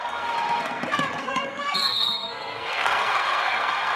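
Live sound of a basketball game in a gym: crowd noise and voices, with ball bounces. A brief high tone comes about two seconds in, and the crowd grows louder near the end.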